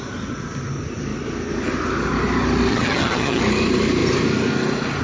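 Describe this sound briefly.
A passing engine.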